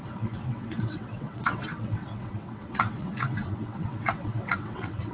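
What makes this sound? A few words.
clicks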